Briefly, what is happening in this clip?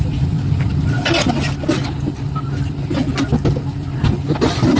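Steel knife cutting through set barfi in a plastic tray, with scattered short taps and scrapes as the blade meets the tray, over a steady low hum.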